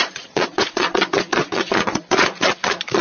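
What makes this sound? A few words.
water bailing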